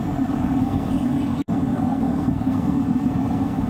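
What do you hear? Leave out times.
Bread pakoras deep-frying in a large kadai of bubbling oil, over a steady low roar.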